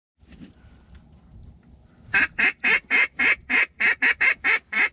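A duck call blown as a rapid series of about a dozen loud quacks, beginning a couple of seconds in.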